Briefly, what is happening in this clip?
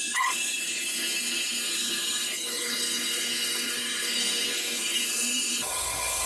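Corded electric hair clippers buzzing steadily while trimming around the sideburn.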